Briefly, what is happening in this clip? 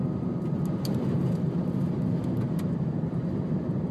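Steady low drone of a car driving, road and engine noise heard from inside the cabin, with a few faint sharp ticks.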